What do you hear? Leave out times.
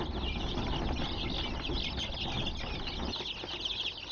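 Chickens clucking.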